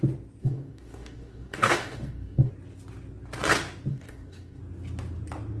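Tarot cards being handled on a table: three short papery swishes with a few soft knocks between them. A low rumble builds near the end.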